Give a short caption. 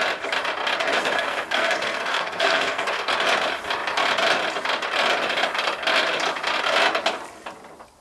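Semi-trailer landing-gear crank being turned in high-speed gear: the leg gearbox clicks and rattles rapidly as the legs wind down.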